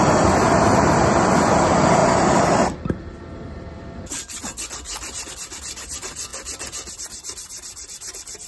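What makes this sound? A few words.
brazing torch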